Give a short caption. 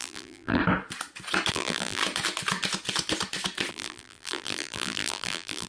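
A deck of oracle cards being shuffled by hand.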